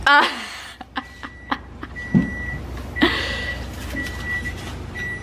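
Light clicks and knocks as a small object is handled at the leg of a wooden side table, after a short vocal sound. A faint high whistling tone comes and goes in half-second stretches throughout.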